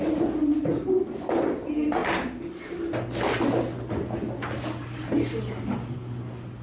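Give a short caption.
Books and magazines being set down and shuffled on a wooden floor: an uneven string of knocks and scrapes.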